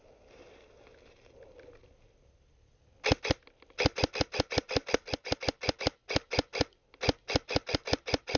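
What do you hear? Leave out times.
Airsoft electric M4-style rifle (G&G Predator AEG) firing: a single shot.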